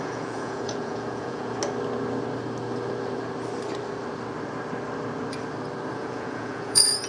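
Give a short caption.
Metal lathe running while a drill bit in the tailstock chuck bores into a spinning part.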